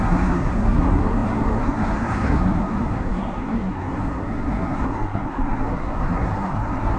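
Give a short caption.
Motorcycle engine running at road speed under a steady rush of wind noise.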